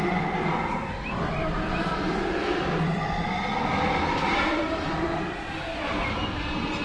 Sao Goncalo, levada towards Camacha - entrance to animal barn
at the entrance to unsettling animal barn. it sounded as if all evil was breaking loose inside.
Portugal, 6 May 2015, ~14:00